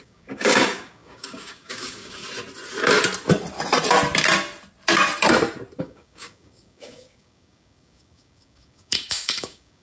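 Hard plastic container being handled and opened by hand: clattering and clicking in several bursts over the first six seconds, then one short clatter near the end.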